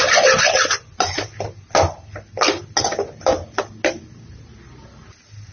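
A metal spoon scraping and scraping along the inside of a metal kadai while stir-frying scrambled egg with cauliflower. The scraping is continuous for about a second and a half, then breaks into a string of separate strokes, and stops about four seconds in.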